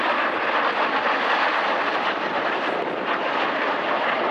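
Rolls-Royce Avon jet engines of an English Electric Canberra PR.9 and a Hawker Hunter T.7 flying past together in formation. The jet noise is loud and steady throughout.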